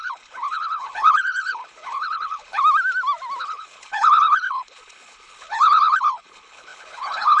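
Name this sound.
loon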